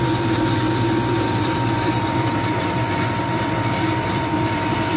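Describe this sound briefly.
Split-type air conditioner's outdoor unit running steadily, its compressor and condenser fan giving an even hum with a thin, constant whine above it. The system is running while being recharged with refrigerant to cure a no-cooling fault.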